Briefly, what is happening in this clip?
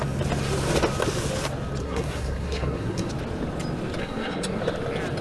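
A cardboard box knocks and scrapes as it is loaded into a car's open hatchback, in several short separate knocks.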